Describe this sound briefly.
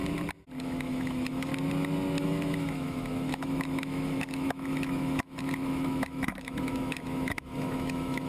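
Yamaha 70 outboard motor running hard at planing speed.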